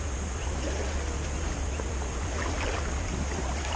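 Steady low wind rumble on the microphone over faint river water, with a few faint short ticks or splashes near the end.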